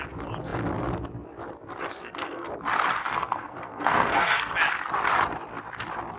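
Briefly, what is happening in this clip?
A man talking, his words unclear.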